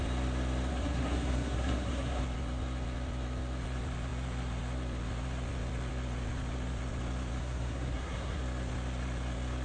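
Kubota compact tractor's diesel engine running steadily at idle while it powers the backhoe, its level easing slightly about two seconds in.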